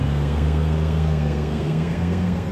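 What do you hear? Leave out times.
City street traffic: a steady rumble of engines.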